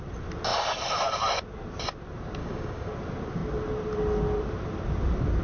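A burst of radio static about a second long that starts and cuts off abruptly, over the steady low rumble of a moving passenger train heard from inside the car.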